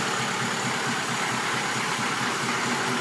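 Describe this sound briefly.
Engine-driven air compressor for a historic compressed-air foghorn running steadily, with a fast, even firing beat and a low hum. This is the compressor charging the foghorn's air tanks.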